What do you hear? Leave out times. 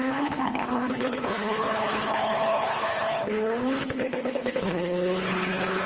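Rally cars at full speed on gravel stages, engines revving high and dropping sharply with each gear change, over and over. Several passes are cut together one after another.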